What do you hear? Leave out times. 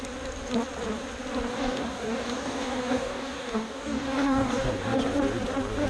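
Honeybees buzzing steadily around an open hive, a continuous low hum from the bees on the exposed frames. Occasional sharp knocks and clicks of hive equipment being handled.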